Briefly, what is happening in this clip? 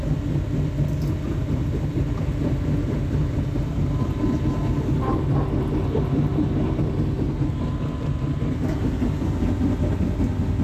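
Interior of a moving passenger train: a steady low rumble of the carriage running along the track.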